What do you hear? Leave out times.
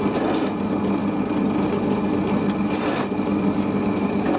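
Small bench drill press running fast with a steady motor hum, its centre drill cutting and countersinking holes in a steel sheet plate with a scraping, grinding sound.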